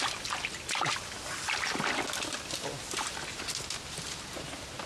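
Irregular faint splashes and rustles of someone wading through shallow floodwater among thin stems and grass, with a sharper splash about a second in.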